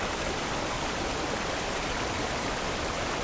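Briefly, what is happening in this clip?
A steady, even rushing noise with no distinct events, unchanging in level throughout.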